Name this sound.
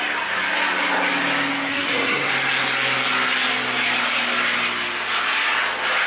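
aerosol spray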